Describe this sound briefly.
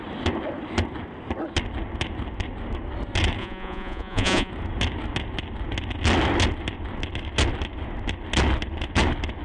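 Distant implosion of a power plant.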